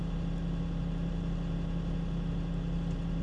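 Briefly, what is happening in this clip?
Heavy truck diesel engine running steadily at a constant speed.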